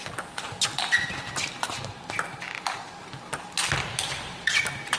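Table tennis rally: the ball clicking sharply off the rackets and table in a quick, irregular series of hits, with one louder hit about four seconds in.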